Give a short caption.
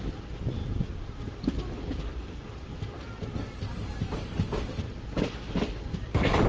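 Kaveri Express passenger coaches rolling slowly, with a low rumble and scattered clacks of the wheels over rail joints.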